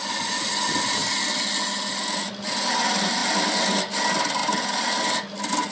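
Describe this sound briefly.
Wood lathe running while a tool scrapes against the spinning workpiece made from pencils.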